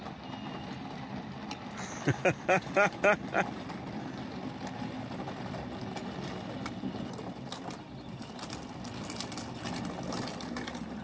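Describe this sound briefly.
Child's youth ATV running steadily as it approaches, its motor sound slowly growing louder.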